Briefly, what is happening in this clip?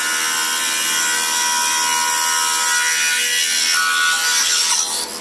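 Thickness planer running.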